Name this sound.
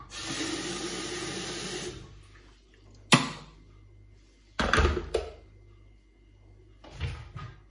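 water tap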